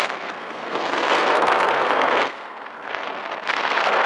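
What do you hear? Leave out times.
Airflow rushing over the camera microphone of a paraglider in flight.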